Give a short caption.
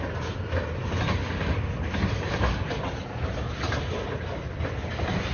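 Freight train of tank cars rolling past: a steady low rumble of steel wheels on the rails, with scattered clicks.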